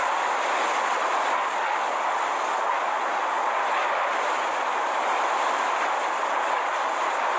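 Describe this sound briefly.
Category 5 hurricane winds and driving rain: a loud, steady rushing noise without let-up.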